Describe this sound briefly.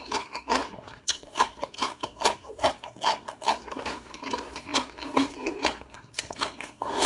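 Close-miked eating sounds of curry ramen and kimchi: steady wet chewing with many small lip-smacking clicks.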